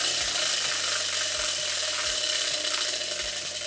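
Tabletop prize wheel spinning, its pegs clicking rapidly against the pointer flap; the clicks run together at first and spread out near the end as the wheel slows down.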